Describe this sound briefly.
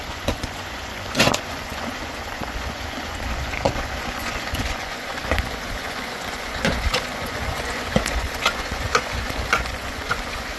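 Rain hissing steadily, with irregular sharp knocks and clatter of handwork.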